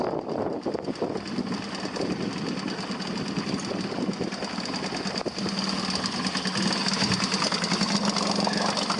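Small boat's outboard motor running steadily at low speed, a continuous low hum with a high whine that grows a little louder in the second half.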